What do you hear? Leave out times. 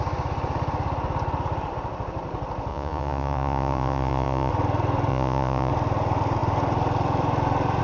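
Small motorcycle engine running as the bike rides along, with a fast, even firing beat.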